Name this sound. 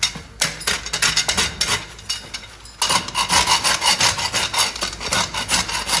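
hoof rasp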